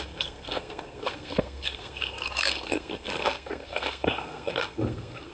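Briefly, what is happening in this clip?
Panipuri being eaten in big mouthfuls: the crisp fried puri shells crunching and cracking between the teeth, with chewing in between. An irregular run of many crunches, close to the microphone.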